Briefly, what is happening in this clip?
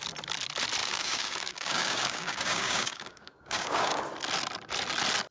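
Crinkly plastic snack packet rustling loudly as it is handled, with small metal pieces such as bottle caps and washers clinking into it.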